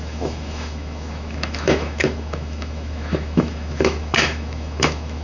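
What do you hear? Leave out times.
A plastic baby bottle knocking and clicking against a high chair's plastic tray as a baby handles it: a string of scattered light knocks.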